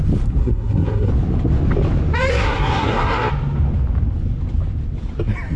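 Asian elephant trumpeting once, a loud call of about a second, over the low, steady running of a vehicle engine.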